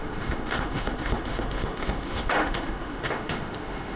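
Tarot cards being handled: cards slid and flicked off the deck and laid down, a run of light papery clicks and rustles with one sharper snap about two and a half seconds in.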